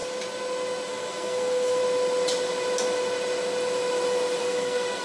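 HCI film slitter rewinder running: a steady whine at one pitch over even machine noise, growing a little louder about a second in, with a few light clicks.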